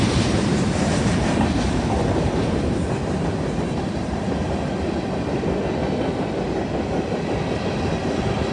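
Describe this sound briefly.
A long freight train's cars rolling past on steel wheels, with a steady rumble and rattle of wheels on rail.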